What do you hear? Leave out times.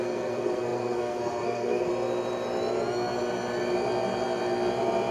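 Mondial Profissional Eletrônica Premium stand mixer running with its dough hook turning through flour and liquid for bread dough.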